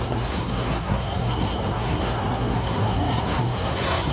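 Steady high-pitched chorus of night insects over a low hum, with faint light footsteps.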